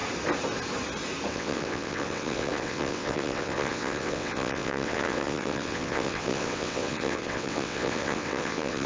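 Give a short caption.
Small 1920 steam locomotive running along the line, heard from its front pilot: a steady hiss of steam over the clatter of wheels on the rails.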